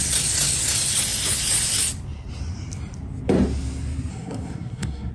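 Aerosol spray can hissing in one steady burst into an open mortise lock's mechanism, cutting off about two seconds in. A single sharp knock follows about three and a half seconds in, then a few faint clicks.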